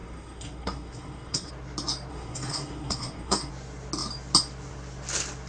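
Sounds of eating at a table: a dozen or so short, irregular clicks and taps from chewing and chopsticks on dishes, over a steady low hum.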